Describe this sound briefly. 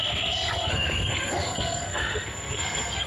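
Several birds chirping and calling over a low outdoor background, with short rising and falling chirps and repeated lower arched calls, and a thin steady high-pitched tone throughout.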